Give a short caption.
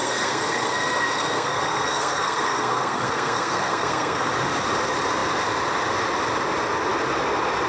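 Boeing 747 freighter's four turbofan engines spooling up for takeoff on a wet runway.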